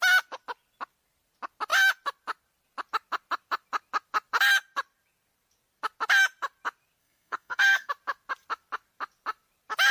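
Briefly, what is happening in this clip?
Red junglefowl hen calling.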